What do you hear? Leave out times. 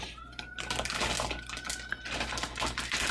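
Clear plastic zip-top bag crinkling and crackling in irregular bursts as a child's hands open and rummage in it.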